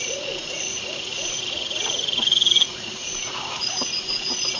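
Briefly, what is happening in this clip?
Night insects chirping in a steady repeating pattern.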